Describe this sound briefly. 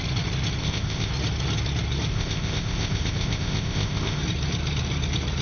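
Douglas C-47's Pratt & Whitney R-1830 Twin Wasp radial engine starting.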